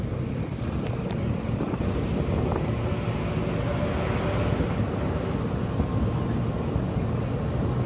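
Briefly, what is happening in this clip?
Bus driving along at speed, heard from an open passenger window: a steady low engine hum under road and tyre noise, with wind buffeting the microphone.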